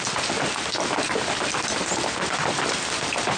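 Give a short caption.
Steady rain falling, with many separate drops striking close by, a few of them sharper and louder.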